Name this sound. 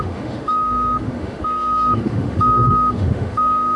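reversing alarm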